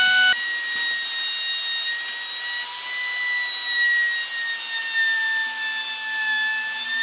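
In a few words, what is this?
router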